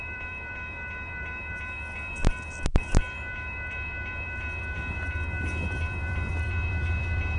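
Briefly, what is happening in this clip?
Railroad grade-crossing warning bell ringing steadily while a train approaches.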